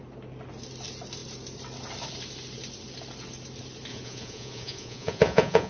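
Sliced onions sizzling as they drop into a hot skillet, the hiss starting about half a second in. Near the end, a quick run of about six sharp knocks as the plastic container is tapped against the pan to shake out the last onions.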